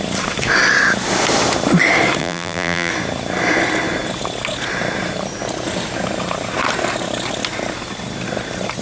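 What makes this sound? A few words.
cat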